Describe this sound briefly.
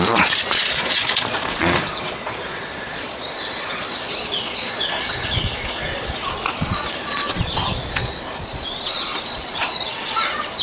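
Small birds chirping and twittering, many short high chirps throughout.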